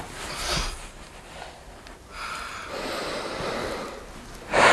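A person breathing heavily, with a loud, sharp breath near the end.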